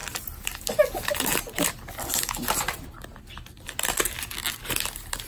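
Foil wrapper of an Allen & Ginter baseball card pack crinkling and tearing as it is pulled open by hand, in irregular crackles.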